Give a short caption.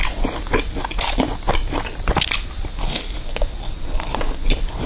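Crisp biscuits and a crunchy cereal bar with raisins being bitten and chewed, with many irregular sharp crunches.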